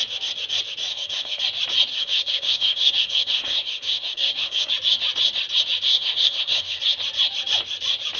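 Hand file scraping across a Burmese blackwood pistol-grip blank held in a vise, in rapid, even strokes of about five a second that stop abruptly near the end.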